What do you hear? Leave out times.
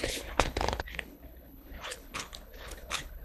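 Fingers picking at and tearing the plastic shrink wrap on a vinyl LP sleeve: a run of small crinkles, scratches and clicks.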